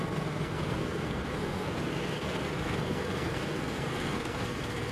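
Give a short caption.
Steady highway road noise heard from inside a moving car running beside a multi-axle heavy-haul tractor-trailer: tyres on pavement and the rig's diesel engines.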